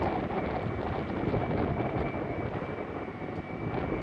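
Engine of a 560-ton mobile boat hoist running steadily: a rough, even rumble with a thin, constant high whine over it.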